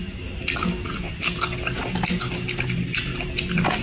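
Close-up chewing of steamed whelk (bulot) meat: after a quiet moment, a run of irregular, sharp wet mouth clicks starts under a second in.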